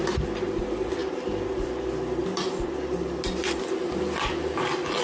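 Metal spoon stirring and scraping a wet stir-fry of amaranth greens, minced pork and egg in a stainless-steel pan, with several separate clinks and knocks against the pan. A steady hum runs underneath.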